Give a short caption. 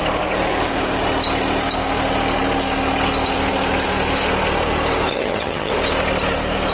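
John Deere compact tractor engine running steadily while it backs a boat trailer into the water and pulls it back out.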